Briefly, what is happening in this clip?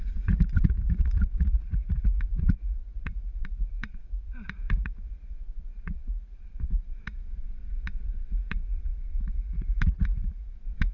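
Downhill mountain bike running over a rough dirt trail, heard from a helmet-mounted camera: a continuous rumble of wind buffeting the microphone and tyres on dirt, with frequent sharp clatters of chain and frame over bumps.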